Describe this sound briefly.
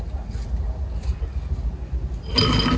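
Glass and crockery clinking lightly, with spoons against bowls and jars as a granola breakfast is dished up. The clinks come in a few scattered clusters, and some of them ring briefly.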